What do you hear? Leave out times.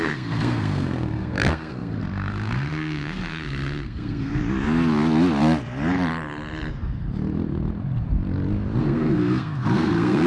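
Motocross bike engine revving hard and backing off again and again as it is ridden around a dirt track, its pitch rising and falling with each throttle opening.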